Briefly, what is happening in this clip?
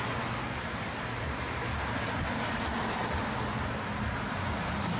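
City street traffic: a steady rumble of cars on the road.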